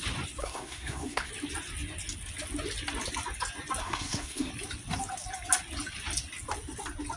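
Backyard chickens pecking at warm, wet oatmeal in a black feed bowl: a steady patter of quick beak taps and wet clicks.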